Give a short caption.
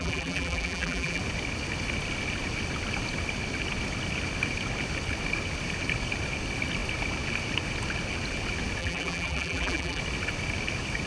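Shallow creek water running and trickling over rocks close by, a steady babble with small splashing ticks.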